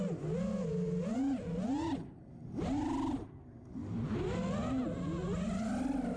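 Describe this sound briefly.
Brushless motors and propellers of a 5-inch racing quadcopter (Johnny's 2207 2700 kV motors) whining in flight.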